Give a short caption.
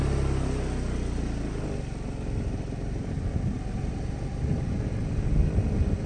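Small motorbike engine running while riding, with wind rushing over the microphone.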